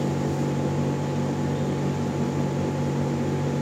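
Steady low hum over an even faint hiss, with no other event: room tone.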